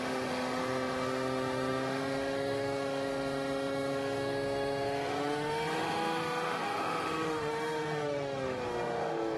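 Portable fire-sport pump's petrol engine running at full throttle under load as it drives water to the attack hoses. Its pitch dips sharply at the start and recovers, holds high and steady, rises for a couple of seconds about five seconds in, then sinks gradually toward the end.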